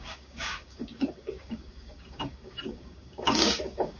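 Scattered light knocks and clicks of hard polyethylene utility cart parts being handled and fitted together, with a short scrape or rustle about three and a half seconds in.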